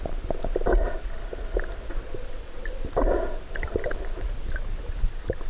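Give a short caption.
Muffled underwater sound picked up through a waterproof camera housing.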